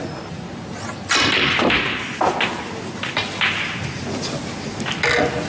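A snooker shot being played: the cue tip strikes the cue ball and the balls knock together in several short clicks, with a louder short sound about a second in.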